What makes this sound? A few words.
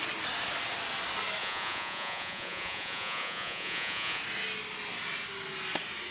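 pouring water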